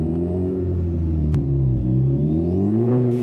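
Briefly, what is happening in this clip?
2016 Ford Focus ST's 2.0-litre turbocharged four-cylinder, heard at the tailpipes of an MBRP full exhaust with a catless downpipe, cold-starting.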